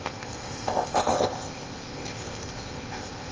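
Light metallic clicks and clinks of small brass binocular parts being handled and set down on a hard bench: one click at the start, then a quick cluster of several about half a second in, the last of them the loudest.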